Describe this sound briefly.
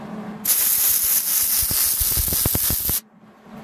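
Hobart wire-feed welder laying weld beads on the steel tubing of a bumper swing arm.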